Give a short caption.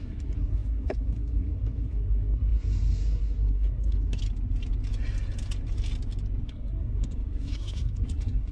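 Low steady rumble inside a car, with a woman in labour breathing out slowly through pursed lips during a contraction: about five long, breathy exhalations.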